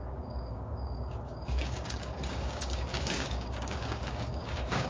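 Hands handling small carved rosewood pendants and wooden beads and setting them out on a cloth: rustling with light clicks and knocks from about one and a half seconds in, the sharpest near the middle.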